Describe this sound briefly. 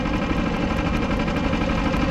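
SODI LR5 rental kart's 160 cc four-stroke engine idling steadily.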